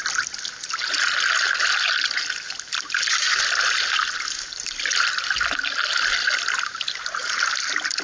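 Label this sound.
canoe paddle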